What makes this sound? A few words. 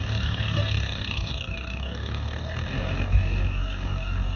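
tractor engine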